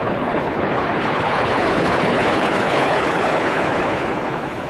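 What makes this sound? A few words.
sea waves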